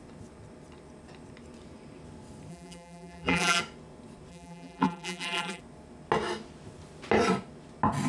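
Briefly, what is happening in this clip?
Chef's knife slicing fresh ginger on a wooden chopping board.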